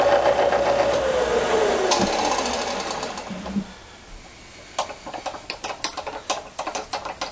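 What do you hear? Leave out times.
A power tool motor running with a steady whine.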